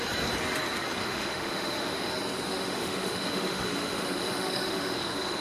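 Steady mechanical noise of a pet chew extrusion line running: extruder and mesh conveyor working, with a thin, steady high-pitched whine.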